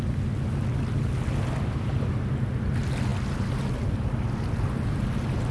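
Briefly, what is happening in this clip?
Seaside wind and sea: a steady low rumble of wind on the microphone.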